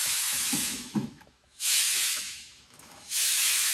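A hand sweeping across the textured surface of a 3D-printed plastic bumper, giving three rasping swishes about a second each.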